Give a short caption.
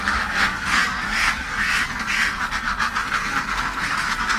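A large flock of domestic ducks quacking continuously, with many calls overlapping.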